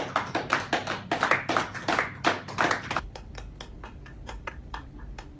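A small group of people clapping, dense and loud. About three seconds in it drops to quieter, sparser claps heard through a laptop's speaker from a video call, over a low hum.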